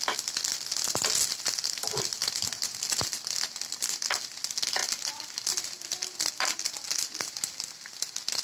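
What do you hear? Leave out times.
Vermicelli cutlets shallow-frying in oil in a nonstick pan.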